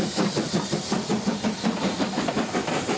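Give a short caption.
BR Standard Class 4 2-6-4 tank locomotive 80097 working a train: rapid, steady exhaust beats with steam hiss, and coaches clattering over the rail joints.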